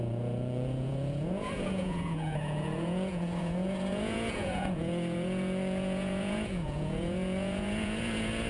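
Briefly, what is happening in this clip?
Nissan 180SX engine driven hard in drift runs, its pitch repeatedly falling and climbing as the throttle is lifted and reapplied, with tyres skidding on the track.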